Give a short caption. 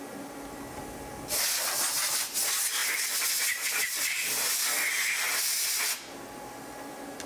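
Mazak lathe live-tooling milling holder, whose bearings are worn, spinning its endmill with a steady multi-tone whine.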